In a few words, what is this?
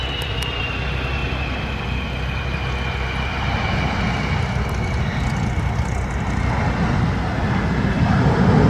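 jet aircraft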